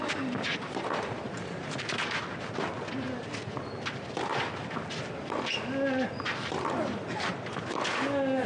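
Tennis ball sharply struck by rackets and bouncing on a clay court, a crisp impact every half-second to second, over a low crowd murmur. Crowd noise swells just before the end.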